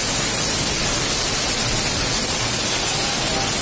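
Heavy monsoon rain pouring down, a steady loud hiss.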